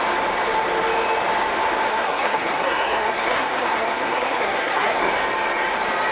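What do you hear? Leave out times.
Passenger train running steadily through a station, heard from inside the carriage.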